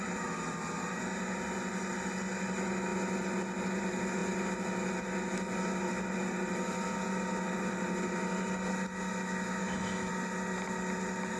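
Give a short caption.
Supercharged LSA V8 outboards of 627 hp running at speed, a steady engine drone.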